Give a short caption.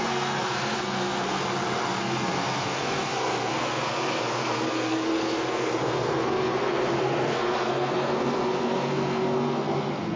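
Several 360 dirt modified race cars running hard on a dirt oval track, their V8 engines overlapping, with pitches rising and falling as they lap.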